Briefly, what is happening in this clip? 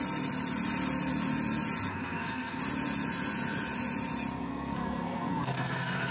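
Stick (arc) welding on steel angle iron.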